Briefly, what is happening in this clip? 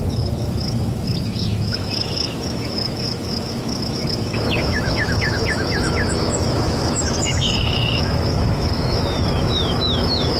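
Outdoor countryside ambience: a steady, high, pulsing insect trill throughout, with birds chirping now and then over a faint low rumble.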